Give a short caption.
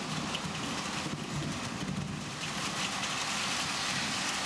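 Heavy rain falling steadily, with low rolls of thunder swelling and fading several times as a thunderstorm weakens.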